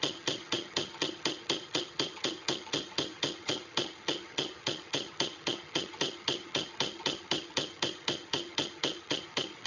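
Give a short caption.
Plastic French press plunger pumped rapidly up and down through milk to froth it, each stroke a sharp clack. A couple of single strokes come first.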